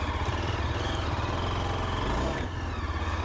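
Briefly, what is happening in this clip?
Yezdi Adventure motorcycle's single-cylinder engine running steadily, its pitch rising and falling at times.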